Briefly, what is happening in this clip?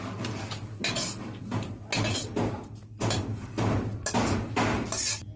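Metal spatula scraping and knocking against a steel karahi while stirring a thick mash, in irregular strokes.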